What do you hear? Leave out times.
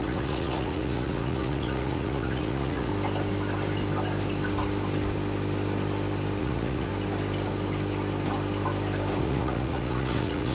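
Reef aquarium's water circulation: a steady trickle of flowing water with small bubbling ticks, over a constant low hum from the tank's pumps.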